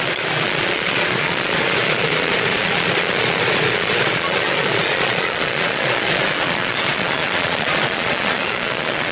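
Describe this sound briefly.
Steady outdoor background noise, an even hiss like distant traffic or a crowd.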